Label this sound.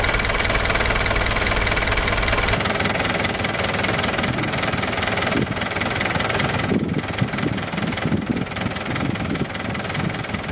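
diesel engine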